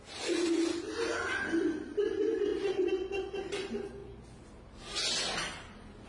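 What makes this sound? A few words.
voice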